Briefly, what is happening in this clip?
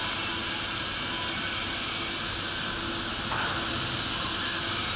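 Steady hiss and hum of machinery in a steel fabrication workshop, with a few sharp knocks.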